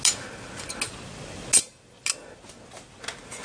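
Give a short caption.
Sharp metallic clicks and snaps from the exposed shutter mechanism of a Polaroid Model 800 Land camera being worked by hand.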